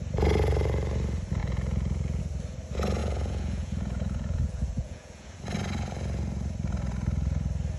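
Cheetah purring loudly, a fast, rumbling pulse that changes character with each breath and briefly drops away about five seconds in.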